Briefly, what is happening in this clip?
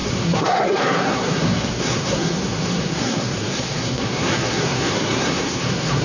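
Restaurant kitchen background: a steady hiss and hum with scattered clinks and knocks of dishes and utensils.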